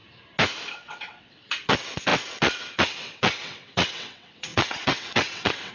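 WE Hi-Capa Dragon 5.1 gas blowback airsoft pistol fired from its 50-round extended magazine: more than a dozen sharp pops, starting about half a second in, a couple of single shots and then quicker runs of shots. The magazine is feeding gas without leaking.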